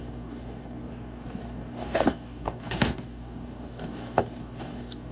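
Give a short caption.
Cellophane shrink wrap crinkling as it is pulled off a cardboard trading-card box, and the box being opened.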